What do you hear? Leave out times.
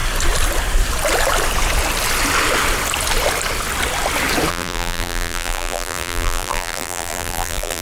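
Wind buffeting the microphone over choppy shallow bay water, with a steady low rumble, small waves lapping and scattered light clicks and splashes.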